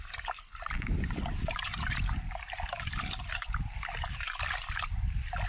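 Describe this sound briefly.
Water poured from a plastic bottle into an aluminium pressure cooker of raw rice.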